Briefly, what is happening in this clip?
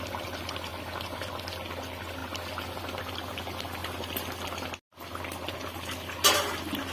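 Fish curry boiling in a kadai, a steady bubbling.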